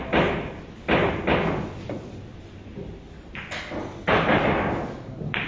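Boccette billiard balls knocking against each other and the cushions: a string of sharp clacks, about eight strikes spread unevenly, each ringing briefly in a large hall.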